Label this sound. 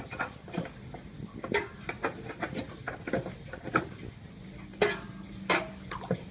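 clicking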